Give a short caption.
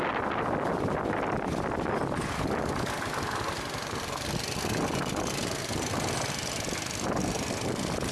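Small motorcycle engine running under way along a dirt track, with wind on the microphone.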